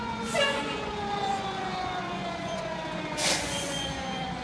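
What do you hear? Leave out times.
Fire engine siren wailing.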